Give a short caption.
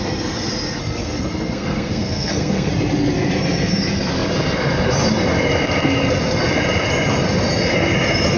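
Container wagons of a KiwiRail freight train rolling past with a continuous rumble of wheels on rail.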